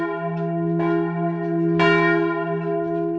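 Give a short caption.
Bronze church bells cast by Luigi Magni, from a three-bell set in E-flat major, swung full circle by ropes and ringing.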